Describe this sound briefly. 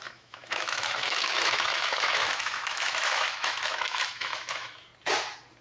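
Plastic packaging crinkling and rustling as a boxed product is pulled out of a plastic mailer bag and handled. There are two long stretches of crinkling with a short break in between.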